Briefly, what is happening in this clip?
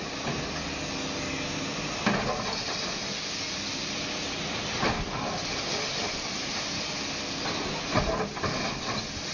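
Sany SY215C hydraulic excavator running steadily while its bucket breaks and drags concrete rubble.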